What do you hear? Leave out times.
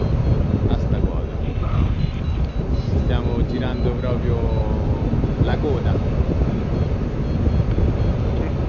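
Steady, loud wind buffeting the camera microphone as a tandem paraglider flies through the air, a continuous low rumble.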